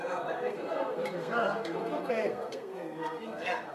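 Several people talking over each other during a meal, with occasional light clinks of cutlery and dishes.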